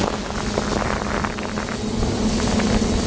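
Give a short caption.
DJI F550 hexacopter's six electric motors and propellers droning steadily in flight, heard from its onboard GoPro, with wind rushing over the microphone.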